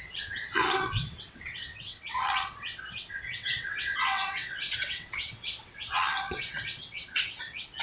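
Birds chirping: many short, high chirps in quick runs.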